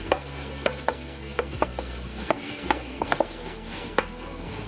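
A long wooden rolling pin knocking against a wooden board as noodle dough is rolled out into a sheet: sharp wooden clacks at uneven intervals, roughly two a second, over a low steady hum.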